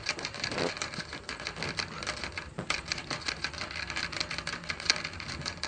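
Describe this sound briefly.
Pet rats licking at the metal sipper spout of a cage water bottle: a fast, irregular run of small clicks and ticks.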